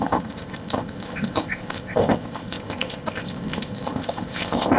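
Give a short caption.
Kitten eating wet pâté cat food from a ceramic bowl: faint, irregular chewing clicks, a few louder than the rest.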